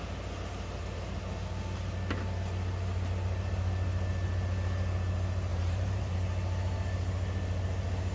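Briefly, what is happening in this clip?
1996 Ford Bronco's 5.8-litre V8 idling steadily.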